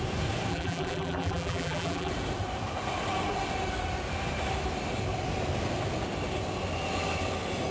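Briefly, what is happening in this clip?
Freight train of autorack cars rolling past close by: a steady rumble of steel wheels on the rails with squeal tones held over it, typical of wheel flanges on a curve.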